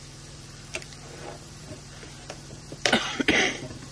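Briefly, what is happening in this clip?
A clear plastic binder pouch and a metal ring binder being handled: scattered clicks and crinkles of plastic.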